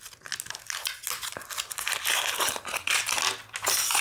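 Foil wrapper of a chocolate egg crinkling as it is peeled off and handled: a run of irregular crackles and rustles.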